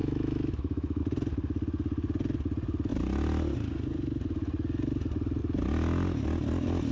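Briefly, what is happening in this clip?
Yamaha Raptor 700 quad's single-cylinder four-stroke engine running steadily as it is ridden over dirt. The revs rise and fall with the throttle, with several sharper surges along the way.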